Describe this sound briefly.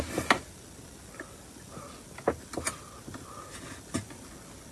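Small plastic clicks and taps as an air-freshener vent clip is pushed onto a car's air-vent slats and shifted into place.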